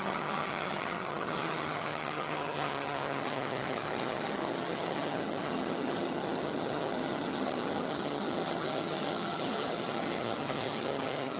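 Boeing 777-200LR's twin GE90 turbofan engines as the airliner passes low overhead: a steady jet roar that swells slightly as it goes over, with a sweeping, phasing tone in it.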